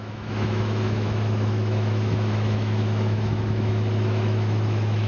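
Big scooter's engine idling steadily with an aftermarket exhaust, a constant low hum that comes up about half a second in and holds an even pitch.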